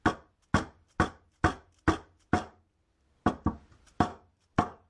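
Rubber mallet blows driving a freezer-shrunk brass pivot bushing into the oven-heated bore of a Honda CB350 swing arm, about ten sharp knocks. Six come evenly at about two a second, then after a short pause four more. The bushing goes in pretty simply.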